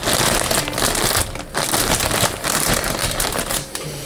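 Clear plastic poly bag crinkling in irregular bursts as a baseball jersey is pulled out of it and handled.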